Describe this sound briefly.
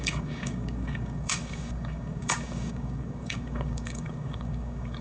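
A person chewing barbecue chicken close to the microphone, with a few sharp mouth clicks.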